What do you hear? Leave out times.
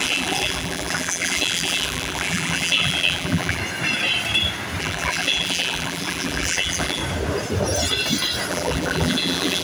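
Empty container flat wagons of a freight train rolling past on the rails.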